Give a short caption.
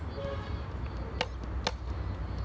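Wooden drumsticks striking a drum practice pad in slow full strokes raised high above the pad.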